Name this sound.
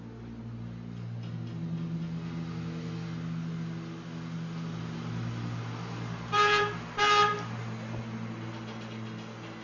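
car horn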